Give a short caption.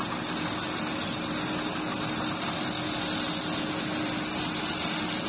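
Asphalt paver's engine running at close range: a loud, steady machine drone with a constant hum.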